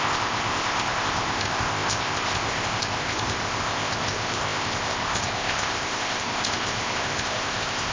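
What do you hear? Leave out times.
Rain falling steadily: an even hiss with irregular sharp clicks of drops striking.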